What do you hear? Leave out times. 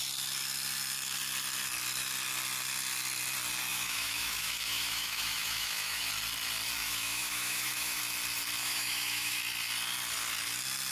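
Electric toothbrush running with a steady buzzing hum, its head pressed into the corners of a rusty pistol grip frame to brush off loose rust; the hum wavers slightly in pitch as the pressure changes.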